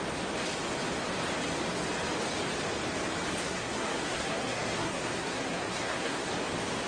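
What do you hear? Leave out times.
Freight cars of a passing train rolling by close at hand, a steady loud rumble and clatter of wheels over the rails and crossing.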